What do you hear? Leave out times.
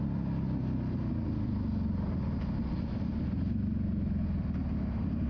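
Motorcycle engine accelerating hard.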